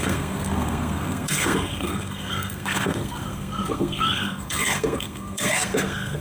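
Metal spatula stirring a pan of simmering coconut-milk stew of banana heart, scraping and clanking against the pan in irregular strokes. The loudest clanks come about one and a half seconds in and near the end.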